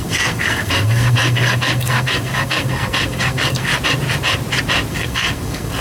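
Australian Shepherd panting faintly in quick, even breaths, about four a second, stopping about five and a half seconds in.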